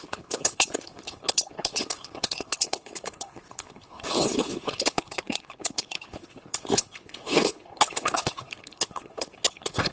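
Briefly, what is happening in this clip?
Close-miked eating of braised fish: irregular wet chewing and sucking noises from the mouth, with clicks of wooden chopsticks against a metal bowl.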